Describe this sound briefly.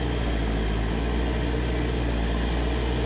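New Holland B95 backhoe loader's diesel engine running steadily under load while the front bucket pushes dirt.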